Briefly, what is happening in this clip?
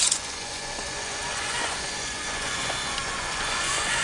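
Traxxas TRX-4 RC crawler driving slowly over loose dirt: a steady high whine from its electric motor and gears, with tyres crunching and crackling over dirt and small stones.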